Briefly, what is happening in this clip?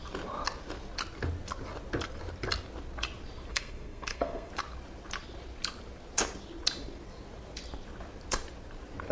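A man chewing mouthfuls of rice and telkoi fish curry close to a clip-on microphone.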